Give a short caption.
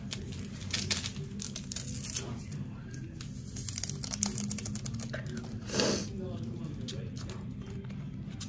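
Paper wrapper or packet being torn open and crumpled by hand, a run of small crackles and ticks.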